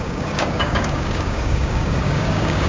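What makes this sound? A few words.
car engine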